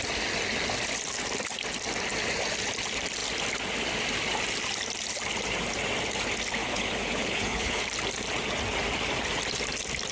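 Canal water splashing and trickling close by, in many small splashes over a steady wash, as handfuls of water are scooped up and splashed onto a face.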